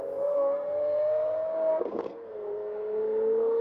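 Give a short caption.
Lamborghini Aventador SVJ's naturally aspirated V12, breathing through a Valvetronic Designs equal-length titanium race exhaust, passes by while accelerating hard through the gears. The engine note climbs with each pull and drops sharply at every upshift, with sharp exhaust cracks between pulls.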